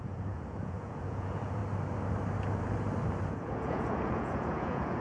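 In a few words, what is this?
siren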